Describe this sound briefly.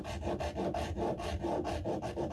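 Hand filing on a small piece of a knife sheath: rapid back-and-forth file strokes, with two short pauses.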